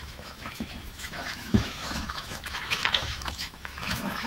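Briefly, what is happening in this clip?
Young setter-pointer mix puppies tussling on a quilt: faint rustling and scrabbling of paws on fabric, with a few small whimpers.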